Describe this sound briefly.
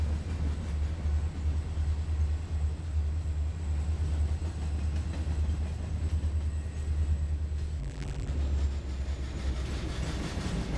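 Union Pacific freight train passing close by.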